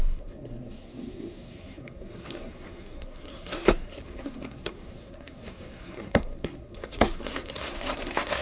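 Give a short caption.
Wrappers of 2022 Bowman Baseball jumbo packs being torn open and crinkled, in irregular rustles broken by scattered sharp clicks.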